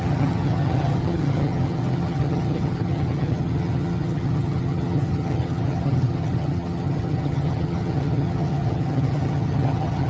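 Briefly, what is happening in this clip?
Steady droning hum of a train running along the track, heard from inside the driver's cab of an electric locomotive, with a strong low hum and a couple of fainter steady higher tones.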